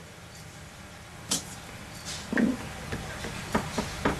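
Wooden-block rubber stamp being tapped onto an ink pad and pressed onto an acetate sheet on a table: a few scattered light knocks and clicks, with a quick cluster near the end.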